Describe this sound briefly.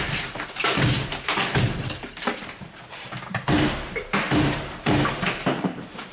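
Rapid, repeated hammer blows against a steel wall safe and the plaster-and-lath wall around it, with plaster breaking and crumbling loose.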